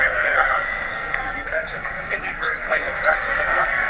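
NBA game broadcast audio playing quietly: a TV commentator talking over arena crowd noise, with faint ball bounces on the hardwood.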